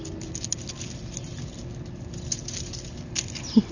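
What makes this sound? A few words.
puppy footsteps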